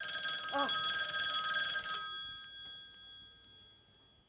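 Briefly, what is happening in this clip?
Mobile phone ringing with a bell-like ringtone.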